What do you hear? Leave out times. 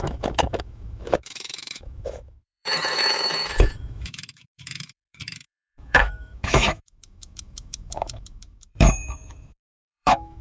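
Stop-motion foley of small objects being handled: scattered clicks, knocks and short rustles.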